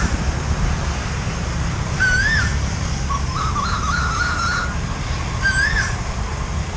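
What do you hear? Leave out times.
Asian koel calling.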